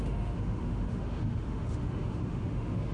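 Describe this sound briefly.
Steady low rumble of a car driving at highway speed, heard from inside the cabin: tyre and engine noise.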